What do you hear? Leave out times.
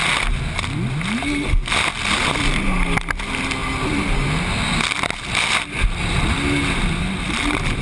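Racing jet ski engine running hard, its pitch rising and falling as the rider works the throttle through chop. Loud wind and water spray rush over the helmet-mounted microphone, with sharp knocks from time to time as the hull hits the waves.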